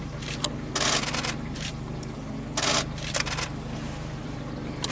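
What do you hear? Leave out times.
Camera shutters firing in short rapid bursts, several times at irregular intervals, over a steady low hum.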